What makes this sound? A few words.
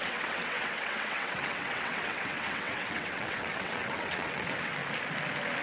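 crowd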